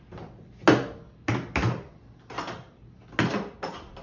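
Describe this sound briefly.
Hard plastic waterproof case being set down on a truck's engine bay and handled: a string of sharp plastic clunks and clicks, about eight in all.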